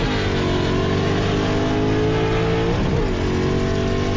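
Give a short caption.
A 2015 Ford Mustang GT's 5.0-litre V8 with long-tube headers, heard from inside the cabin, pulling through the gears of its six-speed manual.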